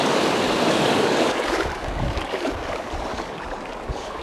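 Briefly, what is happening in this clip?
River water rushing over rocks in a fast riffle, a steady, even rush.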